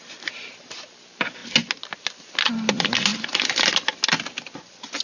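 Plastic blind-bag packets and paper crinkling as they are handled. After a brief quiet stretch, a run of sharp crackles begins about a second in.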